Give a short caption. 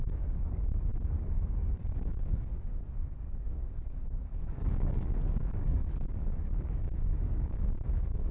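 Wind buffeting the camera microphone on a paraglider in unpowered flight: a loud, steady low rumble that swells in gusts now and then.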